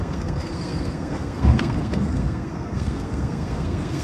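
Collapsible crab pot being hauled up out of river water beside a kayak, water splashing and running off the net, with a dull bump about one and a half seconds in.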